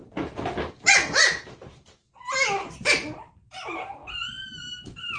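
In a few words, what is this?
dog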